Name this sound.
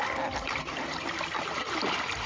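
wading animal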